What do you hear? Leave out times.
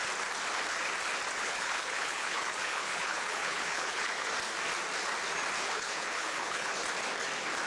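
Audience applauding.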